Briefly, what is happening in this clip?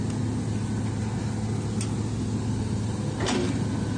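Hitachi hydraulic excavator's diesel engine running steadily as it digs, broken by several sharp metallic clanks from the bucket and arm linkage.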